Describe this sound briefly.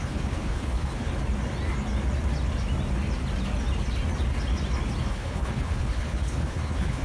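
Steady background noise with a low hum and faint scattered ticks and clicks.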